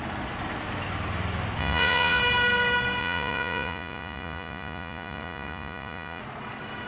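A vehicle horn sounds one steady held note for about two seconds, starting about one and a half seconds in, over a low rumble of traffic.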